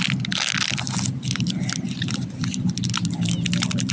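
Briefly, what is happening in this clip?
A candy wrapper crinkling and tearing as it is picked open and peeled by hand.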